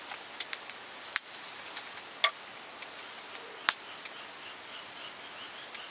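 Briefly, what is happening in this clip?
Wood fire crackling, with scattered sharp pops over a steady hiss.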